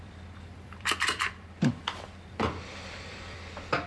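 A quick run of sharp clicks and knocks about a second in, then a few single knocks, over a steady low hum.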